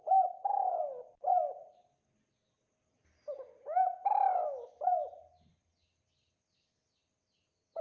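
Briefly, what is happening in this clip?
Spotted dove cooing.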